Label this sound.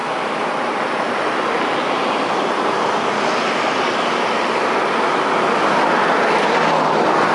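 traffic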